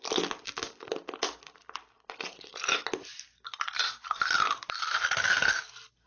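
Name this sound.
candy crunching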